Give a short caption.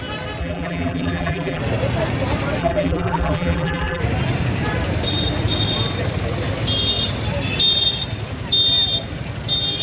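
Crowd of people talking in a busy street over a steady traffic rumble.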